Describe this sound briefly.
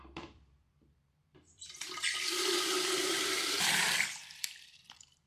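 Water poured from a watering can into potted plants.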